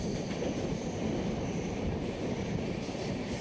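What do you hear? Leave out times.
Train running on the rails: a steady loud rumble.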